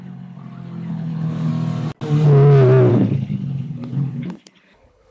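Small 5V DC motor spinning a propeller: a loud whirring hum that rises in pitch and level, wavers briefly, and cuts off abruptly about four and a half seconds in.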